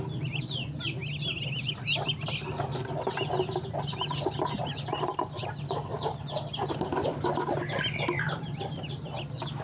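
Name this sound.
duckling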